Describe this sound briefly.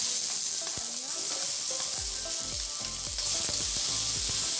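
Garlic, onion and tomato sizzling in hot oil in a stainless steel wok, stirred with a metal ladle that scrapes against the pan.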